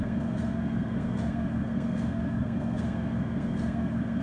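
Underfloor diesel engine of a Class 156 Sprinter diesel multiple unit idling at a standstill, heard inside the passenger saloon as a steady low rumble.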